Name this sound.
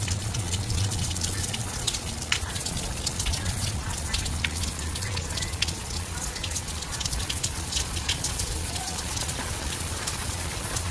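rain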